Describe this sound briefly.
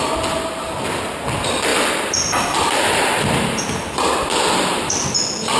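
Squash rally.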